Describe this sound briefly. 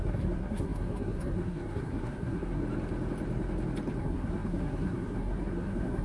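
Dump truck's diesel engine running steadily as the truck drives over rough, rutted dirt, with scattered short rattles and knocks.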